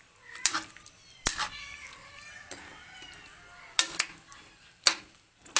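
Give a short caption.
Stirring utensil knocking against a metal cooking pan while stirring a chunky stew, about seven clanks.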